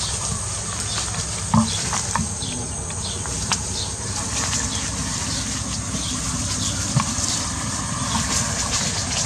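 Outdoor ambience in long grass: a steady low rumble and faint high chirping, broken by a few sharp clicks or snaps, the loudest a little under two seconds in.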